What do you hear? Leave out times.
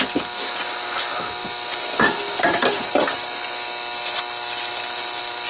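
Steady low electrical mains hum, with occasional light clicks and taps from a circuit board and small hand tools being handled during soldering.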